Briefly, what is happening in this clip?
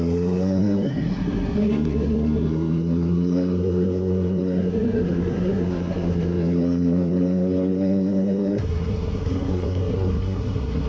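Kawasaki sport bike's engine pulling up through the gears, heard from the rider's seat over wind rush.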